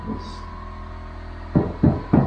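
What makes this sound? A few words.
knocking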